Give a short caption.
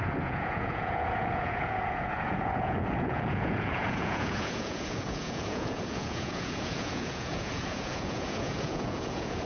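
Sea water splashing against shore rocks with wind on the microphone, a steady rushing noise.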